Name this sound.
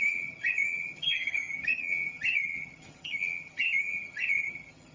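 leafbird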